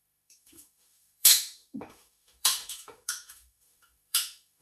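Aluminium can of fizzy soft drink being handled and its ring-pull opened, a run of about five sharp cracks and hisses, each fading quickly. The loudest comes about one and a half seconds in.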